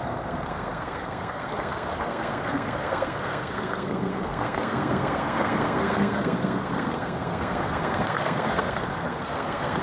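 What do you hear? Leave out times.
Water waves washing against the shore.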